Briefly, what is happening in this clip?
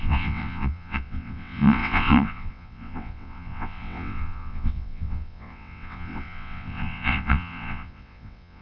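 Water splashing and lapping against the plastic hull of a Hobie sailing kayak close to the microphone.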